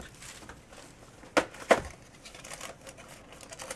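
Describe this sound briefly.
A sealed cardboard hobby box of 2018 Panini Phoenix football cards being unsealed and opened by hand: crinkling and tearing, with scattered taps and clicks of cardboard.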